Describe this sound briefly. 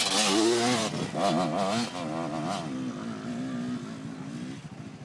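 Dirt bike engines revving hard under load while climbing a steep grassy hill, the pitch rising and falling with the throttle.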